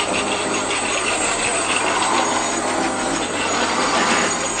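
Electric motor and gear drivetrain of a 3D-printed RC scale crawler running steadily as the truck drives across carpet.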